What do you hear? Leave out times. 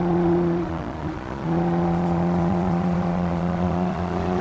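Audi TT RS Roadster's turbocharged 2.5-litre five-cylinder engine under hard acceleration.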